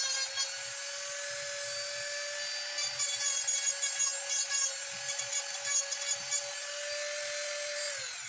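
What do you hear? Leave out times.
Electric angle grinder running against a hardwood ebony mug, grinding the wood.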